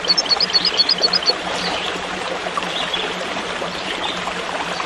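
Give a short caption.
Running water trickling steadily.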